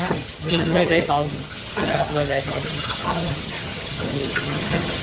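Indistinct voices over a steady hiss, with a few light clicks.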